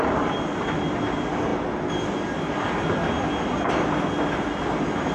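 Single-shaft multi-blade circular saw (Perun MSP-1500 type) running and ripping thick plywood into strips: a loud, steady machine noise with a constant tone. Two sharp knocks, one just after the start and a louder one about three and a half seconds in.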